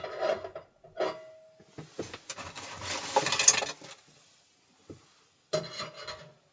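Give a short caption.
Metal cookware and utensils being handled to make coffee: a series of separate clinks and rattles.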